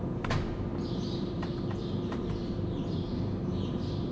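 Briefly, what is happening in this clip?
Hoof knife paring horn from a cow's claw: scattered short scraping cuts and knocks.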